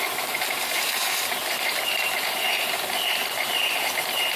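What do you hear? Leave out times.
Aquarium water bubbling and trickling steadily.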